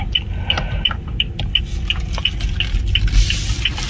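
Toyota Fortuner's turn-signal flasher ticking with the hazard lights on: an even run of light, sharp ticks, about three a second.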